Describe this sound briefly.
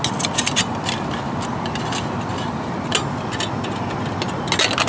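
Thin stainless steel panels of a Bushbox Ultralight folding wood stove clicking and scraping against each other as they are handled and fitted together.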